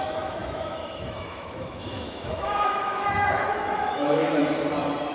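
Basketball being dribbled on a wooden sports-hall court, repeated bounces echoing in the large hall, with voices of players and onlookers in the background.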